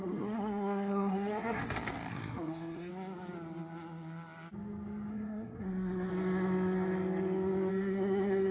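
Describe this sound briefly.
Off-road race car engines running hard and revving as the cars pass, the pitch rising and falling.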